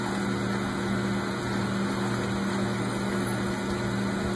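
Steady low electrical hum with faint hiss, and nothing else happening: quiet room tone.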